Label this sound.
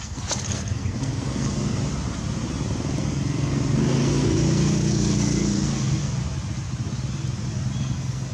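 vehicle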